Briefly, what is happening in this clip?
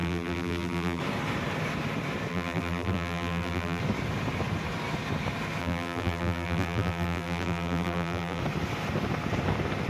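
Sonalika DI-50 RX tractor's diesel engine running steadily while driving at road speed, heard close up from the driver's seat.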